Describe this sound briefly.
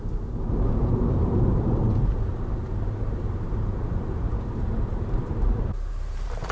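Car cabin noise while driving slowly.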